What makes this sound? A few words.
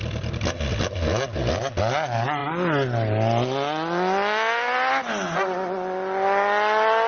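motorcycle engine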